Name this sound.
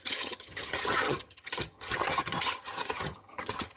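card packaging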